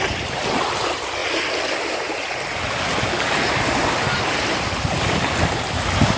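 Small waves washing onto a pebble beach, a steady hiss, with wind buffeting the microphone near the end.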